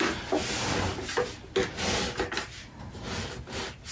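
Plastic and metal-tube parts of a Graco Everyway Soother baby swing being handled and fitted together: a scattered series of light clicks and knocks, the sharpest just after the start.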